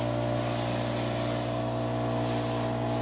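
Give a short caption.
CNC router running with a steady machine hum made of several steady tones.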